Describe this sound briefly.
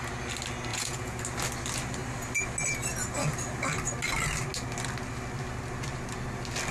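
Metal teaspoon clinking and tapping in a ceramic mug while a plastic instant-coffee sachet crinkles.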